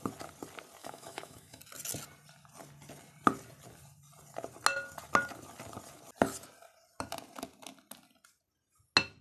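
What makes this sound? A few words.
gym chalk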